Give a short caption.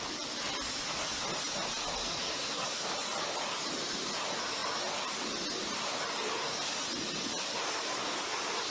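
Pressure washer lance spraying a steady jet of water over a car's engine bay, rinsing it down: a constant hiss of spray with water splashing off the engine.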